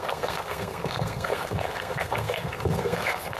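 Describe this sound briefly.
Rhodesian Ridgeback puppies eating raw minced beef: a dense, continuous run of short smacking and chewing clicks from several pups at once.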